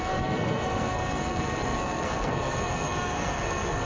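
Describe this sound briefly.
Motor and propeller of an FPV model aircraft in flight, heard from its onboard camera: a steady whine over rushing wind noise.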